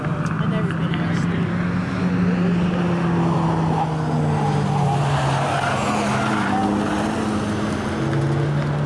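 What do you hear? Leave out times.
Several car engines running on a race circuit, heard from trackside as a continuous mix of engine notes that rise and fall as the cars accelerate and slow.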